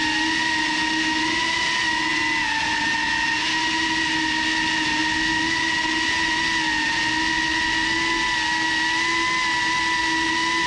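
Small camera drone's motors and propellers whining steadily, a held hum with a few slight shifts in pitch.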